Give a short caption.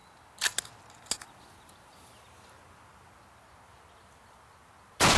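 Two light metallic clicks of a bolt action being worked.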